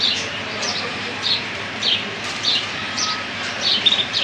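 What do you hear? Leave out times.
Gibber canary, a frilled, hunchbacked fancy breed, singing.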